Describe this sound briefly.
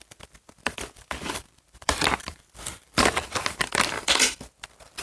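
Doll packaging being handled: irregular crinkling, rustling and tearing of the box's cardboard and plastic as the doll is freed from its ties and taken out, in uneven bursts.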